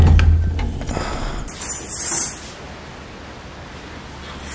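Chilanka ankle bells, worn on one leg, jingling in short shakes as the wearer steps slowly, once about two seconds in and again near the end. Before that, a low rumble of handling noise on the phone's microphone fades out.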